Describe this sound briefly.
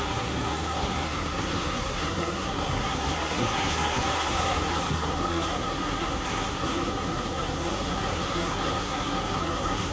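Log truck's diesel engine heard from inside the cab, a steady low rumble at idle.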